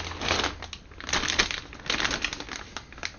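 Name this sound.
plastic bag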